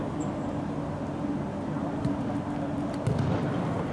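Steady, echoing indoor sports-hall noise with a constant low hum, a few light knocks, and a duller thump about three seconds in as the futsal ball is kicked.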